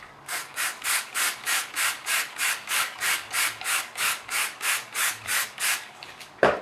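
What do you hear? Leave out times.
A wooden stir stick scrapes around a plastic cup as acrylic pour paint is stirred.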